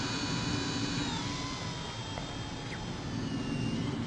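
Whine of a Blade mCP X micro collective-pitch electric RC helicopter's motor and rotors in flight. The pitch drops about one and a half seconds in, then dips and rises again near the end as the helicopter manoeuvres, over a low background rumble.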